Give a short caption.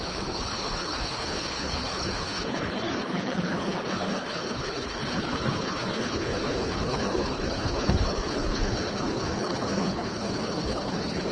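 Steady rush of running water.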